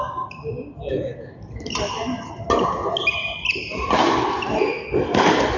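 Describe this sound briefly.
Badminton rally in a large echoing sports hall: sharp racket strikes on the shuttlecock and thuds of footwork on the court, with people talking in the background.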